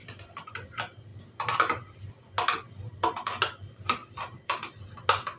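Spatula scraping fromage blanc out of a small plastic pot into a bowl: an irregular run of short clicks and scrapes as the spatula works the pot.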